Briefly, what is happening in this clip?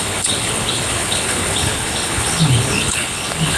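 Forest ambience with small birds chirping repeatedly over a steady high-pitched tone. Three sharp clicks.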